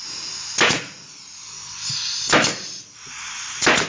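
Super Works pneumatic stapler firing three staples into a cardboard-and-MDF mold, each a sharp crack, roughly a second and a half apart, with a steady hiss between shots.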